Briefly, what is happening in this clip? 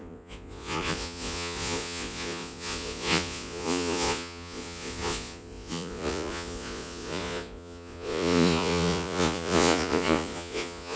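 A toy being unboxed by hand: cardboard box handled and slit open with a small blade, and plastic packaging crinkling and rustling in long stretches, with a few sharp knocks and clicks in between.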